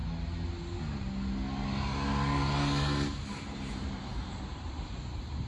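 A motor vehicle's engine driving past. Its engine note steps up in pitch about a second in, grows loudest about three seconds in, then fades away.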